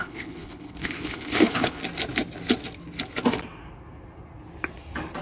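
Hand spice grinders, pepper then salt, being twisted over a bowl of potato wedges: a fast run of crackling clicks for about four seconds, then a couple of faint ticks.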